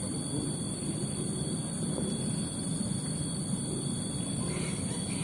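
Steady high-pitched insect drone over a low background rumble, with a few faint squeaky calls near the end.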